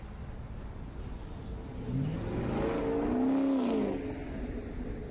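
2020 Camaro SS's 6.2-litre LT1 V8 through its stock dual-mode exhaust, accelerating: the engine note climbs from about two seconds in, is loudest at about three and a half seconds, then drops in pitch and fades away.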